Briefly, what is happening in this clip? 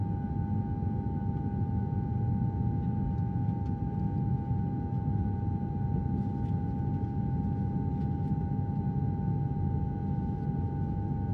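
Long-EZ's pusher propeller engine running at low power during landing rollout and taxi. It is a steady low rumble with a constant high whine over it, picked up by a camera mounted on the airframe.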